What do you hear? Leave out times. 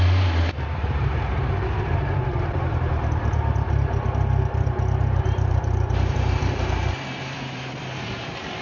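Circular sawmill running: the electric motor and spinning saw blade hum steadily, changing abruptly a few times.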